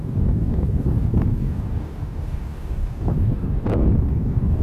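Heavy wind rumble on the microphone of a camera riding a moving motor scooter, mixed with the scooter's engine and road noise. A few sharper gusts thump against the microphone, the strongest near four seconds in.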